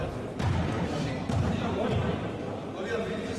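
Two sharp thumps about a second apart, then a lighter knock, each ringing briefly in the echo of a large sports hall.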